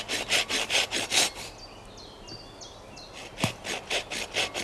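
Thin-bladed hand saw cutting a slot into the end of a small piece of wood, in quick back-and-forth strokes of about three to four a second. The sawing stops after about a second and a half and starts again near the end.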